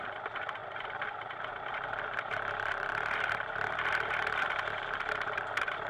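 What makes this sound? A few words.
dirt bike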